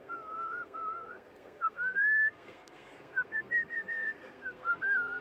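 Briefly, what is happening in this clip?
A person whistling a tune close to the microphone: a continuous run of short, wavering notes that slide up and down, with a few brief breaks.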